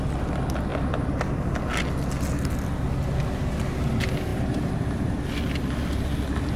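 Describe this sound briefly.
Steady low hum of a car engine running, heard from inside the cabin with a window open, with a few light clicks scattered through.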